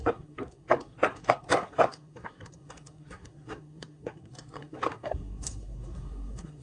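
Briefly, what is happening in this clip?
Kitchen handling sounds.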